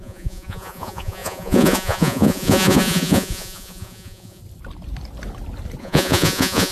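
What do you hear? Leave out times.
Dropped containers crashing and smashing.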